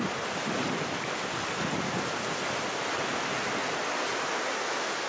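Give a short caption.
Waves breaking on the shore with wind blowing across the microphone.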